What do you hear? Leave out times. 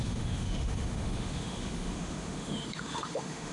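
Water splashing as a snakehead is released beside a kayak.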